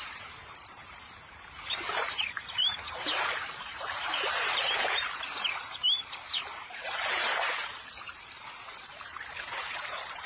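Water swishing and splashing in a plastic tub as hands scrub toys in muddy water, in several separate swishes. A cricket trills steadily at first, stops about a second in and comes back past the middle, and a few short bird chirps sound in between.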